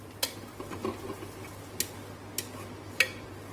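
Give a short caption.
Metal spoon clicking and scraping against a cooking pot as rice is spread in layers, over a steady low hum. A few short, high gliding cries are also heard.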